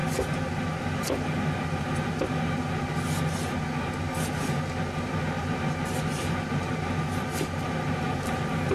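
Chinese cleaver knocking on a plastic cutting board a few times while slicing cherry tomatoes, the sharpest knock about a second in. A steady mechanical hum runs underneath.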